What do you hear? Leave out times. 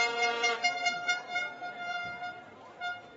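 Spectators' handheld horns blowing.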